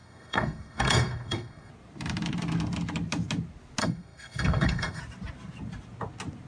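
Antique wooden armoire door being unlatched and opened: a few sharp clacks of the latch, the loudest about half a second in, then two stretches of rough wooden scraping as the door moves, with lighter knocks between and near the end.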